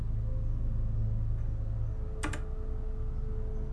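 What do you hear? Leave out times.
A low, steady drone with held higher tones, cut by two sharp clicks.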